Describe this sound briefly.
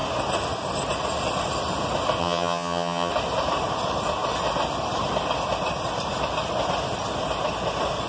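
Passenger coaches of a Janshatabdi Express rolling past on the track, with a steady noise of wheels running on rail.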